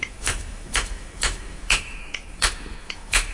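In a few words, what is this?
clicks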